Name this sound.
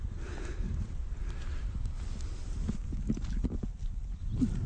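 footsteps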